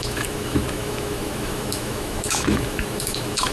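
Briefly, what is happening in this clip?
Scattered clicks from a computer mouse and keyboard, several coming in quick little clusters.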